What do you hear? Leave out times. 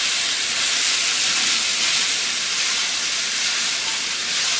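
Cut green beans sizzling steadily in hot oil in a wok over high heat as they are stirred with a silicone spatula.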